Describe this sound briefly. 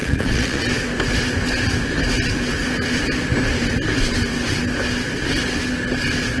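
Jet ski engine running at a steady cruising speed, a constant droning tone, with water spray and wind rushing past.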